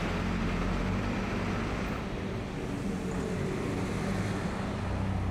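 Street traffic: a car engine running with a low hum under a steady rushing road noise. It starts suddenly.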